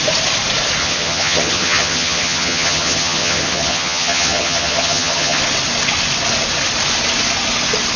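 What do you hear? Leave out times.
Water falling and splashing at a largely frozen waterfall, a steady hiss.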